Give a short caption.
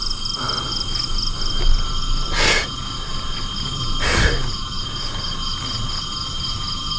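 Chorus of tropical insects such as crickets, several steady trills at different pitches, one pulsing rapidly.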